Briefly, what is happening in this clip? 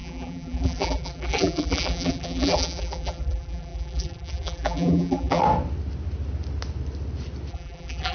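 Irregular sticky clicks and crackles of glitter slime being squeezed and pulled by hand from a netted slime ball.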